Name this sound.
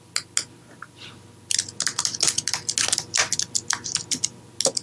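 clicking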